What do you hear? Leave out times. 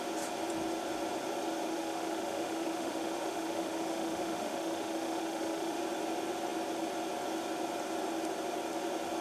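Steady machine hum, like a fan or motor.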